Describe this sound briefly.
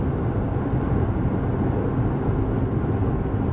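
Steady running noise of a local passenger train at speed, heard from inside the car: an even rumble with no breaks or changes.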